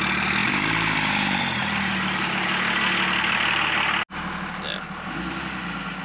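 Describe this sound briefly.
A 1999 Dodge Ram's 5.9-litre Cummins turbo-diesel running under way on a test drive with a new performance tuner.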